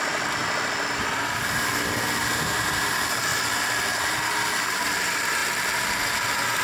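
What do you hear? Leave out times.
Ryobi CS1800 18-volt cordless chainsaw running with a steady high motor whine.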